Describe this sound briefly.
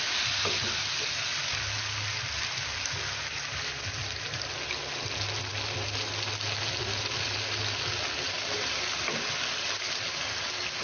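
Potatoes, onions and tomatoes frying in oil in a pan: a loud, steady sizzle, with occasional taps and scrapes of a wooden spatula stirring.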